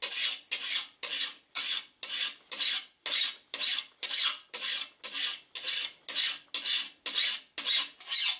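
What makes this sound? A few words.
hand file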